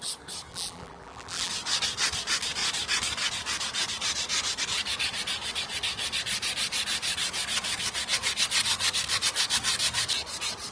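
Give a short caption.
Sanding by hand.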